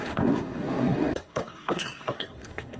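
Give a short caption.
Old wooden railway sleeper being split and pried apart with a steel rebar bar: scattered sharp cracks and splintering of the weathered timber, and knocks of the bar against the wood.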